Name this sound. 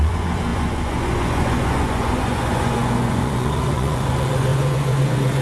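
diesel train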